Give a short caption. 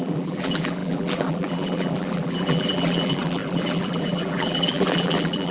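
Footsteps crunching through dry leaf litter and brush, with twigs snapping now and then.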